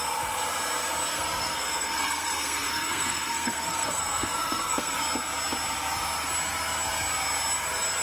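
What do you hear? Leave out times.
Vacuum-cleaner motor running steadily: a loud rush of air with a steady high whine over it.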